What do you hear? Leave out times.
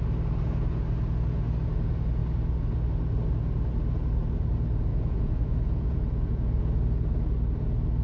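Plymouth Scamp cruising at steady highway speed, heard from inside the cabin: a constant low engine and road drone, with no rise or fall in engine speed.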